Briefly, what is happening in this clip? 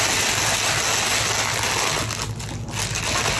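A clear plastic packaging bag being crinkled and handled.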